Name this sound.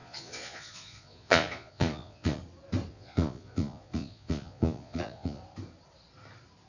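knocking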